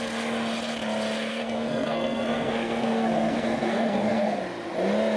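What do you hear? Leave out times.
Jeep Grand Cherokee engine held at high revs with its tyres spinning in snow, throwing snow against the body with a steady hiss.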